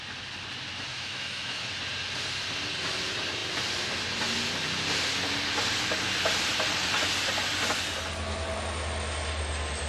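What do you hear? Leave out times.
Union Pacific Big Boy 4014, a 4-8-8-4 articulated steam locomotive, working past with a short test train.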